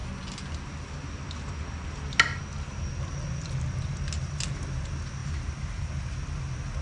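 A few light clinks of utensils against a cooking pot, the sharpest about two seconds in, over a steady low rumble.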